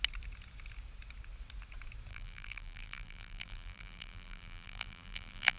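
Low rumble of wind on the microphone while riding a bicycle, with scattered sharp clicks, the loudest one near the end.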